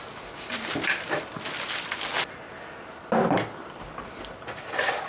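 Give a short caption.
Clear plastic bag crinkling and rustling as a stainless steel can opener is slid out of it.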